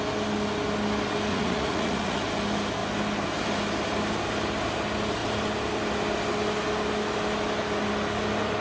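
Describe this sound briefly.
Caterpillar D6R XL bulldozer's diesel engine working under load while pushing soil.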